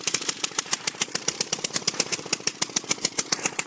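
The circa-1920 Merry Garden Auto Cultivator's two-stroke Evinrude engine running, each firing a sharp pop, about ten a second and slightly uneven.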